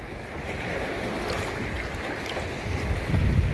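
Water sloshing and splashing against the kayak's side as a fish is held in the water by hand and released. Low wind buffeting on the microphone near the end.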